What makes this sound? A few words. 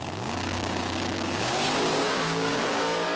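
car engine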